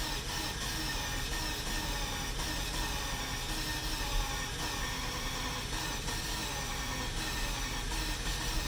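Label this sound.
car engine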